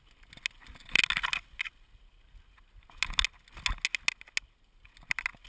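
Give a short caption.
Mountain bike rattling and clattering over a rough, rocky dirt trail.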